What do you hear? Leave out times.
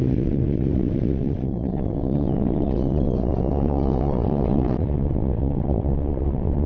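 Wind buffeting a camera microphone on a tandem paraglider in flight: a loud, low, steady rush of air with a few brief lulls.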